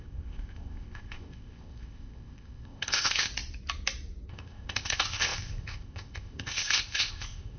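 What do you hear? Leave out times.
Small cutters snipping and prying support material off an FDM 3D-printed plastic part.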